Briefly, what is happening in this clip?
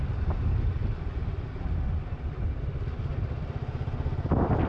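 Suzuki Gixxer 155's single-cylinder engine and exhaust running steadily at low speed as the bike slows.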